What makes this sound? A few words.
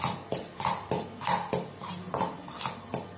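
spoon in bowl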